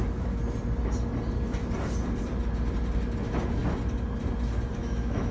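Cabin of a Shinano Railway electric train running along the line: a steady low rumble of wheels on track under a constant electrical hum, with a few faint clicks at irregular moments.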